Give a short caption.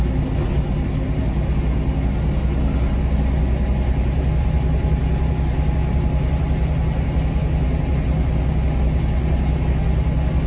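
Scania DSC9 six-cylinder diesel of a Scania L94UB city bus running, heard from inside the passenger cabin: a steady low engine drone over road noise. Its pitch dips and comes back up a couple of times.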